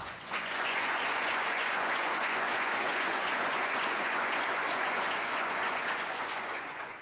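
Audience applauding: a dense crackle of many hands clapping that swells in the first second, holds steady, then tapers and stops just before the end.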